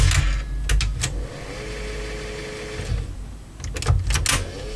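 TEAC A-103 cassette deck's piano-key transport controls clunking as they are pressed, with the deck's motor and tape mechanism whirring in between. A steady whirr comes in about two seconds in, stops, and comes in again near the end after a loud key clunk.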